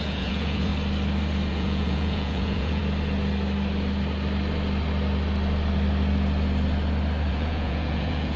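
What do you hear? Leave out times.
A consist of WAG-7 electric locomotives standing together, giving a steady, loud running drone over a deep hum, with no change in pitch.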